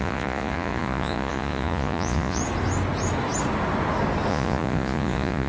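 Steady city street noise with short, high bird-like chirps: a quick run of them about two seconds in, and more near the end.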